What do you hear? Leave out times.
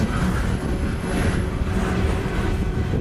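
Long freight train of container flatcars rolling past at close range: a steady rumble of steel wheels on the rails, with scattered clacks.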